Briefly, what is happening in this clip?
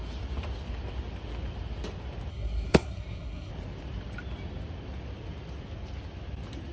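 Footsteps on stone stairs over a low, steady rumble.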